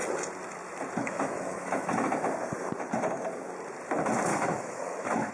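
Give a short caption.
Irregular knocks, creaks and scraping from a Farrier F31 trimaran's folding float system as the outrigger float is swung inward by hand, over a steady rushing noise.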